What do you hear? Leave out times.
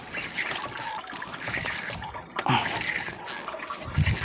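Spinning reel being cranked to wind in fishing line, its gears whirring in short spells, with water lapping against the boat.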